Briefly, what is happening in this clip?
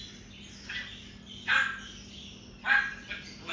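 African grey parrot calling in a string of short squawks, chirps and whistles.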